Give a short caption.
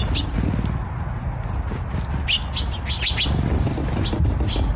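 Small songbirds at a seed feeder chirping now and then: scattered short, high chirps and light clicks, over a low background rumble.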